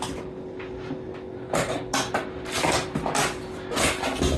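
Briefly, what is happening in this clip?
Hard plastic parts of a power station being handled.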